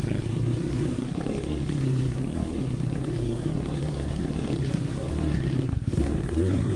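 The 150cc-swapped Apollo RFZ pit bike's single-cylinder four-stroke engine pulling up a steep, rocky trail climb, its pitch wavering up and down with the throttle. About five and a half seconds in it briefly drops, then revs up and back down.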